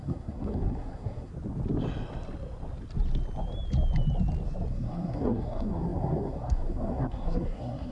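Wind buffeting the microphone on a kayak out on open water, a steady low rumble. A faint thin whistle slides slowly downward partway through.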